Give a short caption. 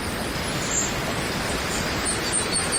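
Forest ambience.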